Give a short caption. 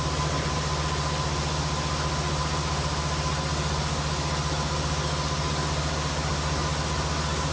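FANUC Robodrill CNC machining centre running: a loud, steady mechanical hum under an even hiss.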